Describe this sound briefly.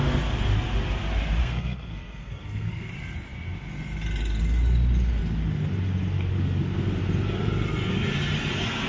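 City street traffic.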